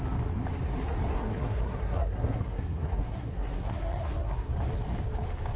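Wind buffeting the microphone of a camera riding on a cyclocross bike, mixed with the tyres rolling over sand as a steady low rumble.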